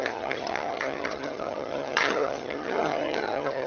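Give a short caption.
A softball bat hitting a pitched ball.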